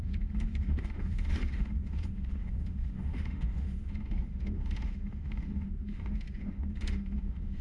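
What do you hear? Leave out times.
Daewoo Tico's small three-cylinder engine running as the car drives over a rough dirt track: a steady engine and road drone with frequent knocks and rattles from the bumps.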